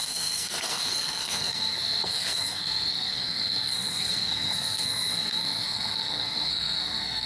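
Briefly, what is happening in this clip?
Dusk chorus of crickets: a steady high trill.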